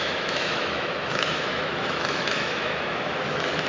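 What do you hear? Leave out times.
Modified twin-cylinder garden tractor engine running hard at full throttle under load, pulling a weight-transfer sled through the dirt; a loud, steady sound with a rapid crackle.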